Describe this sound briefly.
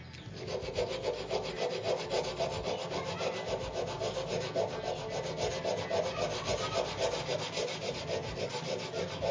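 Sandpaper rubbed by hand in quick, steady back-and-forth strokes over the filled patch on a metal motorcycle fuel tank, sanding the repair level.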